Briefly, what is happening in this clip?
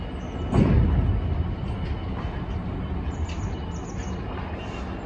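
Freight train of bogie hopper wagons rolling past: a steady rumble of steel wheels on rail.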